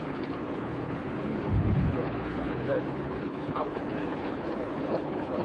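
Steady outdoor background noise with faint, scattered distant voices and a single dull low thump about one and a half seconds in.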